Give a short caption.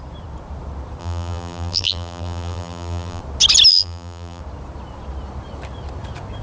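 European goldfinch calling.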